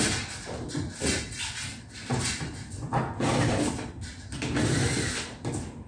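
A cabinet door being handled while a bar handle is fitted to it: a sharp knock at the start, then scattered softer knocks, clicks and rubbing.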